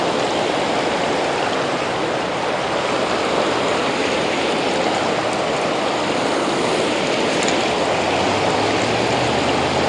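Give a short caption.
Steady rush of a high, fast-flowing river.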